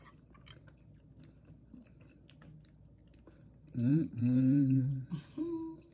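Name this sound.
eating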